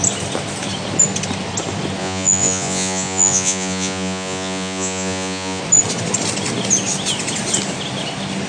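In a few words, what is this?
hummingbird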